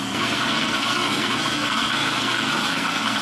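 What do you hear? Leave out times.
Countertop food processor motor running steadily, pureeing cooked pumpkin flesh into a smooth puree.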